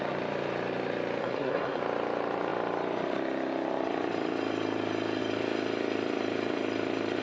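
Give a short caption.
An engine running steadily at one speed, with water gushing from a pipe and splashing onto rock.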